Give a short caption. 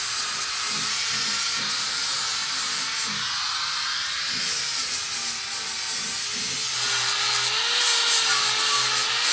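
Electric angle grinder running its disc against steel rectangular tubing, a steady grinding hiss with a motor whine that wavers as the load changes.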